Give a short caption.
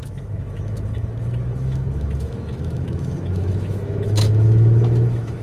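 Low, steady rumble of a road vehicle on the move.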